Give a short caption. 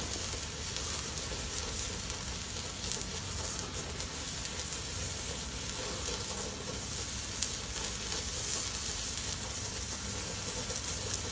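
Homemade white flare of potassium nitrate, sulfur and flake aluminium burning steadily with a sizzling hiss and fine crackle.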